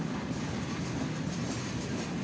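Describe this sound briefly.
Freight train of gas tank cars rolling slowly past, steel wheels rumbling and clacking over the rail joints.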